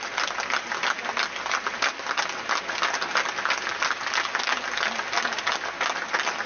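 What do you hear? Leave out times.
A large audience applauding.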